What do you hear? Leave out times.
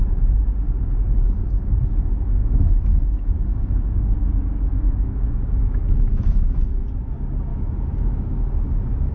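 A car driving: a steady low rumble of engine and road noise, with a few brief higher noises along the way.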